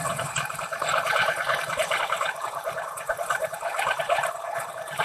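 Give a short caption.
Insert face mill on a converted metal planer cutting along a steel bar: a steady cutting hum with a hiss of flying chips.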